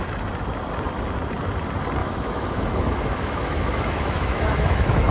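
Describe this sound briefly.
A vehicle on the move: a steady low rumble with a noisy hiss over it.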